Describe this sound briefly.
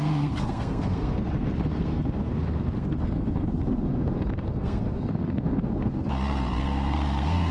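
Cummins 6BT six-cylinder turbodiesel in a Ford F-350 pulling hard under acceleration off-road. Its pitch climbs, holds high and drops several times as it runs up through the gears, over a steady rush of tyres on dirt.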